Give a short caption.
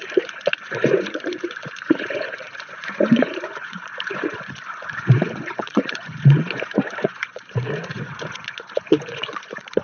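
Water heard underwater: muffled gurgling and sloshing in irregular swells, with a steady hiss and many scattered short clicks.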